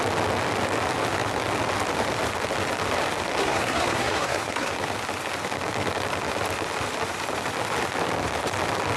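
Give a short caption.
Torrential rain beating down on a camping tarp and the ground around it, growing heavier and easing off by turns.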